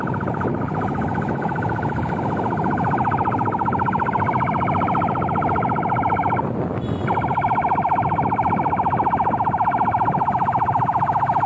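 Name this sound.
police siren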